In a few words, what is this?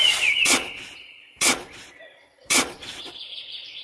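trowel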